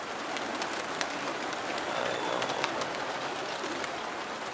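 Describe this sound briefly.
Flock of domestic pigeons flying close overhead: a dense flutter of many wingbeats with scattered sharp claps.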